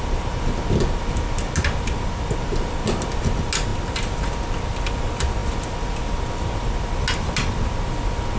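A scattering of small, sharp clicks and ticks, unevenly spaced, from hands working a sheet of FEP release film on a resin printer vat's metal frame, over a faint steady tone.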